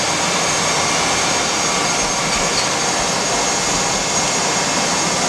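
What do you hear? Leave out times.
Steady, loud rushing background noise of a machine shop, even and unbroken throughout.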